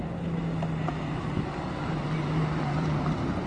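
Small hatchback car driving across dirt ground toward the listener: a steady engine hum with tyre and road noise, getting louder as the car comes close.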